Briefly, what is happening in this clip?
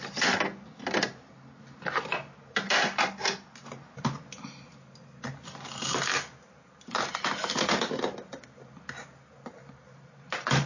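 Cosmetics and clear acrylic organizer pieces on a vanity table clinking and clacking as they are picked up, wiped and set down: glass perfume bottles, lipstick tubes and plastic drawers.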